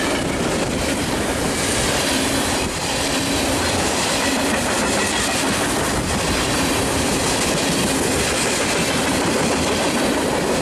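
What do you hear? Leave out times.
Freight train of tank cars passing close by: steel wheels rolling on the rails with a steady loud rumble and a run of clicks as the wheels cross rail joints.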